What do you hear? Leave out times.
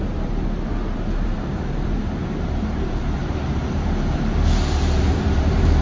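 Biogas-powered Scania N280 Enviro400 City double-decker bus driving past, its engine hum growing louder as it draws level.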